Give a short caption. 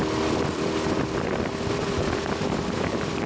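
Outboard motor driving a small aluminium boat along at a steady speed, with a steady drone and wind noise on the microphone.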